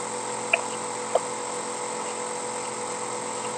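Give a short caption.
A faint steady hum.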